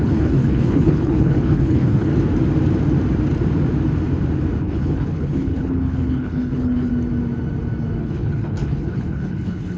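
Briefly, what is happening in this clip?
Cabin noise of a Boeing 737-800 rolling down the runway after touchdown: a steady, loud rumble of wheels and engines, with an engine hum that shifts in pitch. A few faint clicks come through now and then.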